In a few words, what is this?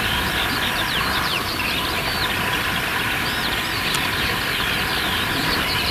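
songbird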